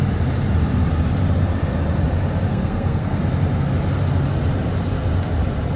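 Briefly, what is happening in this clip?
Steady low engine and road rumble of a pickup truck heard from inside the cab while driving.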